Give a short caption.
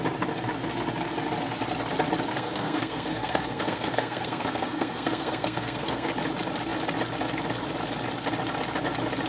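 Water at a rolling boil in a stainless steel pot with unopened cans inside, bubbling steadily, the cans chattering and rattling against the pot. A few faint ticks break through the steady boil.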